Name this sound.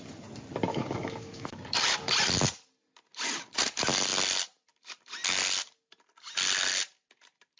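impact wrench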